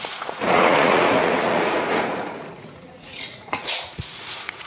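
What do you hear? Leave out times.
Dry chickpeas rustling and clicking as they are handled and tipped from a steel bowl onto a heap of grain.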